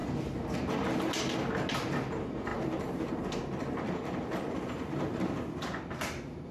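Washing up at a kitchen sink: steady running-water noise with dishes and utensils clattering and knocking now and then, loudest about a second in and again near the end.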